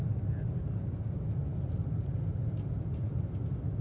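Steady low rumble of an airliner cabin in flight: engine and airflow noise, even throughout.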